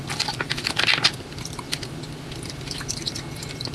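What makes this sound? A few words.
clicks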